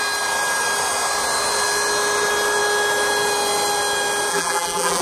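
Handheld electric wood router running at full speed with a steady high whine as its bit trims the edge of a plywood panel. Near the end, its pitch sinks steadily.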